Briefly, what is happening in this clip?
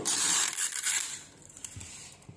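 Plastic wrapper of a toy ball ripping as its pull-tab zipper strip is torn around it.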